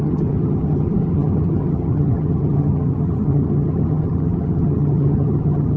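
Airliner cabin noise: the steady low rumble of the jet engines and airflow heard from inside the cabin in flight.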